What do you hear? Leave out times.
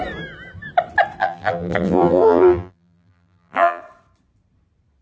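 A dog barking in several bursts of sharp barks.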